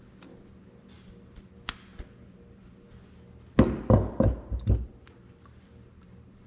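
Metal knocking as a hydraulic valve spool with new O-rings is worked into its bore in a cast-iron Cessna remote valve body: two light clicks, then about five heavy knocks in quick succession a little past halfway.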